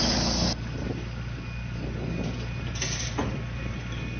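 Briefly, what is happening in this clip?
A steady low engine hum runs throughout.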